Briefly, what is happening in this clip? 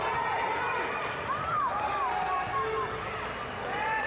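Youth basketball game on a hardwood gym floor: a ball bouncing and players moving, under the steady chatter and calls of many children and spectators.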